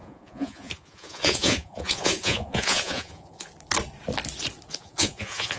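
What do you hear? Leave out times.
Glossy slime being squeezed, stretched and pressed by hand, giving quick clusters of sharp, wet clicks and crackles as the slime pulls apart and presses together.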